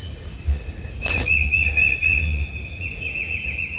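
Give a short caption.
Spring woodland ambience.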